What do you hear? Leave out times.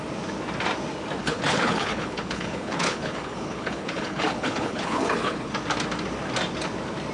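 JCB 3DX Super backhoe loader's diesel engine running steadily under hydraulic load as the backhoe bucket digs into loose rock, with irregular clanks and a longer scraping of stones against the steel bucket.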